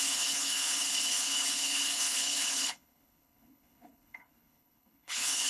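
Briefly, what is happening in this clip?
Handheld power drill boring a tap-drill hole for a 4 mm screw into the cast-iron table of a Bridgeport milling machine.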